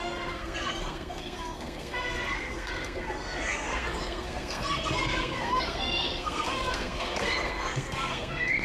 Willem Buytewechstraat, Rotterdam, Netherlands - Kids skateboarding
A group of kids practices skateboarding on the small football pitch. A helicopter and a plane join the soundscape too. The architecture of this location creates a reverberant acoustic that seems to amplify the sounds. The recording was made using Uši Pro pair and zoom H8.